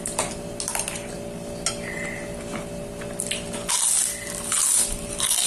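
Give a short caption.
A spoon clinking and scraping against a bowl.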